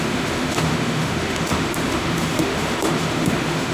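Sticky glitter-glue slime being kneaded and pulled apart by hand, giving a few sharp wet pops and snaps as it tears away from the fingers, the loudest about three seconds in. The slime is still sticky from the glitter glue mixed into it.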